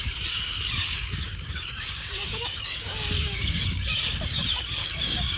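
Many adult terns calling at once, a steady chorus of overlapping harsh calls: the alarm of nesting terns disturbed by people near their chicks.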